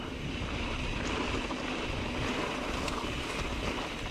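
Wind buffeting the microphone of a ride camera on a Santa Cruz Tallboy mountain bike rolling fast down a rocky trail, a steady rushing with tyre and trail rattle underneath.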